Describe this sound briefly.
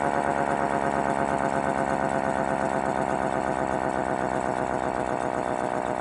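Electric motor-driven mechanical siren winding down: the rotor slows, so the wail slides steadily and slowly lower in pitch and fades.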